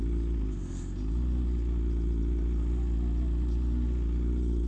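Motorcycle engine running at low, steady revs as the bike rolls slowly, with a low rumble; it gets slightly louder a little over a second in.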